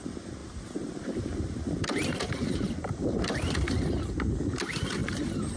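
Honda small engine on a pressure washer being pull-started on choke, in several spells of cranking with clicks, without catching: it won't start even on fresh fuel after the stale gas was drained.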